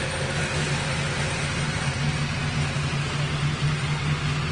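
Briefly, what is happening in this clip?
ProCharger-supercharged V8 engine idling steadily.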